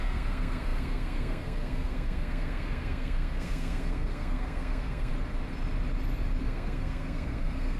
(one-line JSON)
{"title": "Sec., Zhongshan Rd., 蘇澳鎮聖湖里 - Traffic Sound", "date": "2014-07-28 13:19:00", "description": "At the roadside, Traffic Sound, Trains traveling through, Hot weather", "latitude": "24.61", "longitude": "121.83", "altitude": "25", "timezone": "Asia/Taipei"}